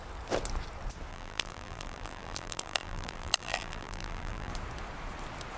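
Knife slicing a potato into thin rounds over a small metal frying pan, with a few sharp clicks and taps spread through, over a low steady rumble of a campfire burning.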